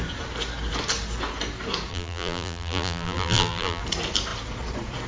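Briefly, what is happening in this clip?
Close-miked chewing and mouth sounds of a person eating boiled dumplings: many irregular wet clicks and smacks, over a steady low hum.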